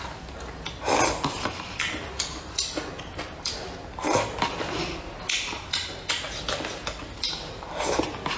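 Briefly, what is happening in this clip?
Close-up eating sounds.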